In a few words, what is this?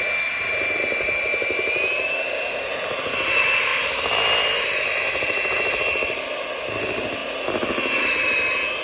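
hand mixer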